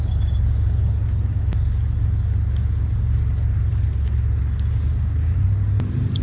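Steady low outdoor rumble, with a few short, high bird chirps at the start and about four and a half and six seconds in.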